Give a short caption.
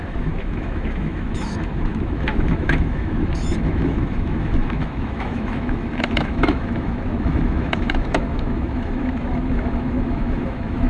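Wind rushing over the microphone and tyre noise from a road bike riding uphill.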